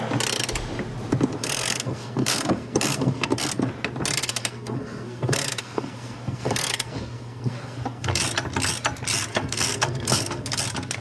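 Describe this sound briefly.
Socket ratchet clicking in repeated strokes as it turns the forcing screw of a C-frame ball joint press, pressing a new rear ball joint into the wheel carrier.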